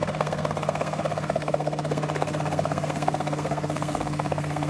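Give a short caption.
Homemade single-seat ultralight helicopter hovering low, its engine and rotors running steadily: an even, fast pulsing over a steady hum.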